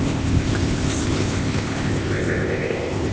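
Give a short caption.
A steady stream of motorcycles riding past, many engines running together without a break.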